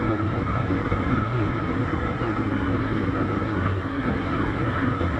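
Steady cruising noise from a vehicle on a highway, recorded on board: even wind and road rumble with a faint steady engine hum and no revving.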